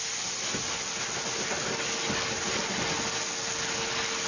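Wet/dry shop vacuum running with its hose nozzle held over a gravel-filled hole in a car's rusty floor pan: a steady motor whine and rush of air, with a few faint ticks of gravel being sucked up the hose.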